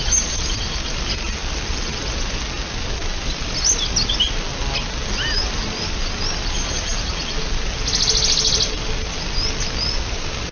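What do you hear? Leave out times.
Small wild birds chirping and calling in short, scattered high notes over a steady outdoor background hiss.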